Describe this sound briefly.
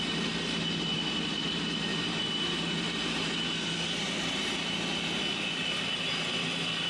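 WPC sanding machine running steadily: a loud, even mechanical noise with a steady high whine over a low hum.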